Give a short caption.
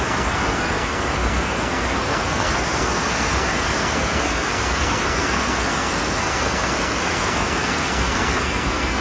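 Ocean surf as a steady, even rush of noise, with no separate waves rising or breaking.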